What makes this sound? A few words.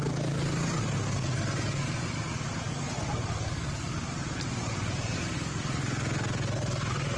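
vehicle engine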